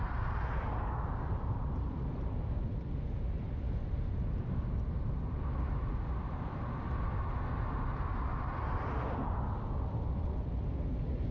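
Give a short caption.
Steady wind rumble on the microphone of a moving bicycle, with road and tyre hiss that swells and fades several times.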